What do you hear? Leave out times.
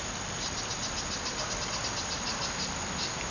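Summer insect chorus.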